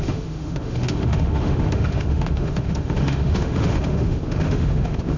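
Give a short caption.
Fiat Fullback pickup's 2.4-litre diesel engine pulling at full throttle through deep sand, a steady low drone with scattered clicks and crackles over it.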